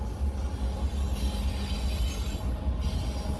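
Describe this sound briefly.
Canadian National freight train approaching behind two GE diesel locomotives, an ES44DC and an ET44AC. Their engines and wheels make a low rumble that grows steadily louder as the train nears.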